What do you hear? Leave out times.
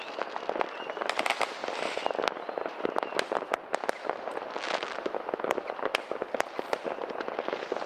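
Dense New Year's fireworks: a continuous barrage of bangs and crackling from rockets and firecrackers.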